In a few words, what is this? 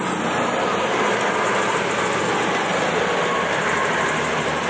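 diesel train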